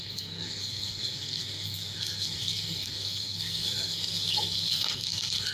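Grass rustling and crackling as a hand parts the blades, with a few sharp crackles about five seconds in, over a faint steady high-pitched hiss.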